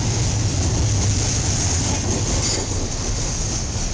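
Double-stack intermodal freight train's well cars rolling past close by: a steady, loud rumble of steel wheels on the rails.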